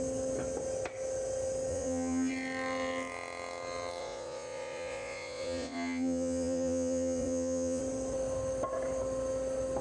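Woodworking jointer running with a steady hum while a cherry board is fed across its cutterhead. The cutting noise thickens for a few seconds partway through.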